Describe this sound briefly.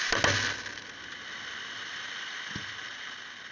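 Fireworks shells bursting: an uneven run of sharp bangs and deeper booms.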